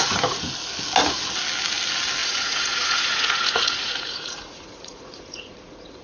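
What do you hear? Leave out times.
Kitchen knife chopping kabocha squash on a wooden cutting board.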